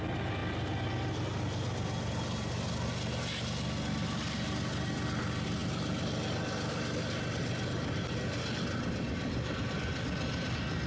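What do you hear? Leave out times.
Freight train of tank cars passing close by at speed: a steady, loud rumble and rattle of steel wheels on the rails over a low hum.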